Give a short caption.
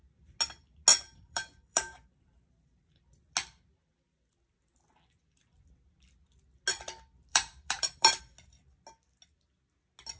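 Metal spoon and fork clinking against a plate while eating: sharp, briefly ringing clinks in two main clusters, with a few lighter ones between.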